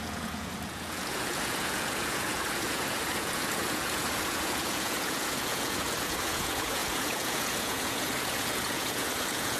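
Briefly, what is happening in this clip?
Spring water running out of a small dammed pool and splashing down over mossy rocks in a small cascade.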